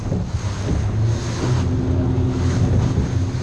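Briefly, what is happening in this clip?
Cobia 237 center console running under way: its outboard engine drones steadily under loud wind buffeting the microphone, with the hull slapping sharply through waves a few times and spray hissing.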